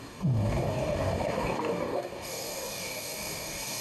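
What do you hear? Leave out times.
Scuba diver's exhalation through the regulator.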